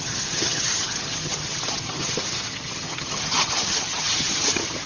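Rustling and crackling of tall dry grass and brush being pushed through at close range, coming and going unevenly, with scattered small snaps of stems.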